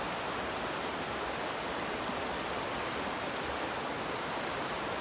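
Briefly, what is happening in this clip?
Fast, shallow river rushing steadily over rocks and riffles, a constant even rush of water.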